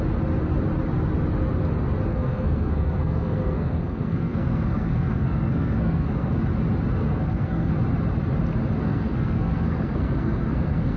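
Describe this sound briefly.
Steady low rumble of aircraft cabin noise inside an Airbus A320 in flight.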